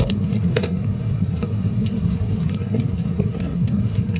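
Ramen noodle block being pushed and stirred into simmering broth in a stainless steel cooker pot: soft wet sloshing with small clicks of a fork against the pot, over a steady low hum.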